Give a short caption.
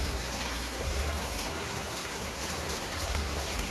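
Steady rain falling on a tiled roof and garden shrubs: an even hiss with the patter of many individual drops and a low rumble underneath.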